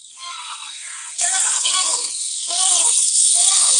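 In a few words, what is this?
man's voice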